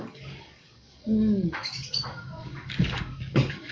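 Close-up eating sounds at a table: sharp clicks and smacks from food, fingers and plates, scattered through the second half. Just over a second in there is a short pitched sound that falls in pitch.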